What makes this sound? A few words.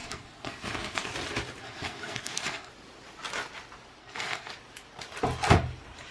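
plastic sheet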